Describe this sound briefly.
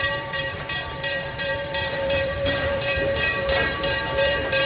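Canadian National 7470's steam whistle blowing a chime-like chord in four blasts, long, long, short, long, the pattern of the grade-crossing signal. After the whistle the steam locomotive rolls in close by, with steam hissing and a regular clicking from the running gear.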